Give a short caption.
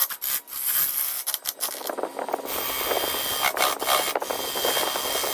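Wood being worked on a lathe: a tool scraping and rubbing against the wood in stretches broken by many short gaps.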